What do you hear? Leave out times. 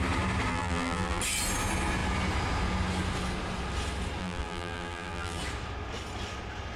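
Freightliner Class 66 diesel locomotive.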